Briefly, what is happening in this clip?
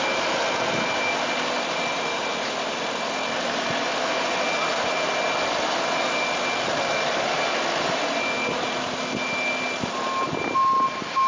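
Combilift four-way forklift running as it travels with a load of long pipes, its high-pitched warning beeper sounding over the engine.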